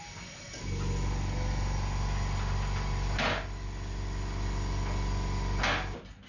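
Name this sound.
motorcycle engine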